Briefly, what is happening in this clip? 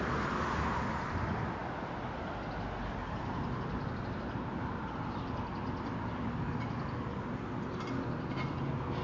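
City street traffic: cars and other vehicles passing.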